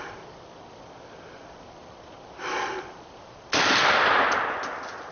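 A single 12-gauge shotgun blast from a Mossberg 935 Super Mag firing a 3½-inch Winchester XR turkey load, about three and a half seconds in, its echo fading over about a second and a half.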